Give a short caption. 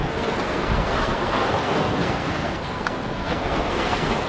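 Small waves washing and splashing against jetty rocks, with wind buffeting the microphone as a steady low rumble.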